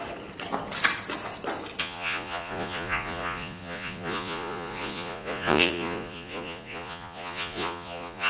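Wet, close-up chewing and mouth-smacking of a man eating chewy snail meat, with many small irregular clicks and one louder tap a little past halfway.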